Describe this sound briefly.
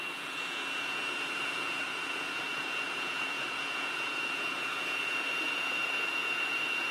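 Electric food processor motor running steadily with a high whine, puréeing hummus to a smooth paste.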